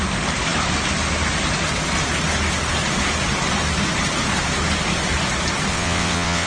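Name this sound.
rain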